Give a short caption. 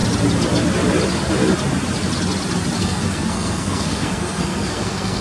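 Outdoor dawn ambience: a steady low rumble of distant traffic.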